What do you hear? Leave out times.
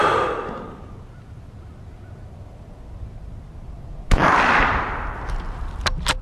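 Two slow breaths.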